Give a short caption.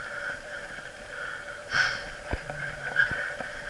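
Mountain bike rolling over a bumpy dirt singletrack: tyres on dirt and gravel.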